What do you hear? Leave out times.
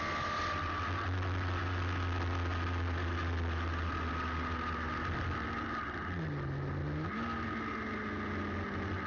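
Suzuki Hayabusa 1300 inline-four motorcycle engine in a small race car, heard onboard at full throttle through its Akrapovic exhaust.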